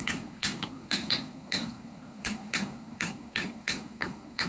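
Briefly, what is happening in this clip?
Silicone pop-it fidget toy's bubbles being pressed through one by one with the fingers.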